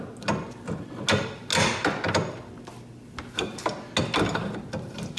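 Irregular light metallic clicks and knocks from a bicycle's crank, chain and bottom-bracket parts being handled and worked by hand, with one sharper knock near the two-second mark.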